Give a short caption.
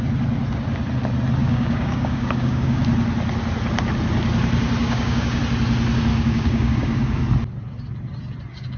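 A 2006 Nissan Armada's 5.6-litre V8 engine running under load as the SUV climbs a dirt slope off-road, growing louder as it comes closer.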